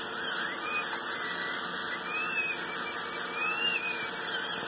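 High-speed dental handpiece with a fine round diamond bur whining at a high pitch that wavers up and down as it is lightly run over the inner surfaces of the lower front teeth, roughening the enamel so the retainer's composite bonds better.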